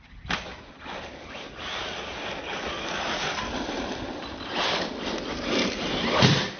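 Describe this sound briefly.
Electric RC buggy being driven hard over dirt and gravel: its motor whines in rising bursts as it accelerates, and its tyres scrape and skid across the loose ground in repeated surges.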